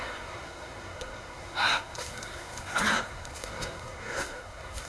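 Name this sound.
breathing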